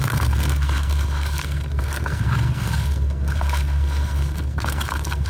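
Crinkling and crackling of large leaves rubbed over climbing perch in a plastic basin as the fish are cleaned, in irregular sharp crackles, over a steady low rumble.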